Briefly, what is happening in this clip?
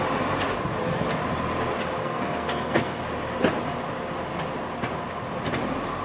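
London Midland Class 170 Turbostar diesel multiple unit pulling out under power, its diesel engines running with a steady whine, slowly fading as it moves away.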